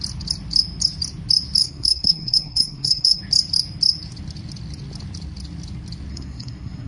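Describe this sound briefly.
Male two-spotted field cricket (jangkrik kalung) stridulating.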